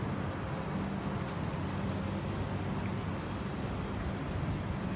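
Steady urban background noise: a low, even rumble of distant road traffic with a steady hum beneath it.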